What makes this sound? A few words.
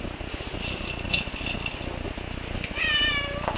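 cat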